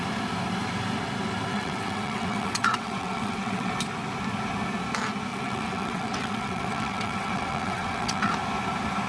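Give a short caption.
Metal ladle stirring fish balls and kikiam in an aluminium wok, with a few sharp clinks against the pan, over the steady hum of an idling engine.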